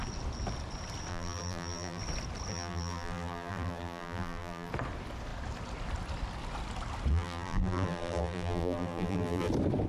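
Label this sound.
cardboard box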